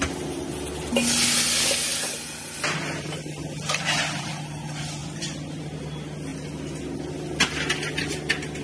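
Commercial kitchen ambience: a steady mechanical hum of kitchen equipment, with a burst of hissing about half a second in that lasts under two seconds, and a few sharp clicks near the end.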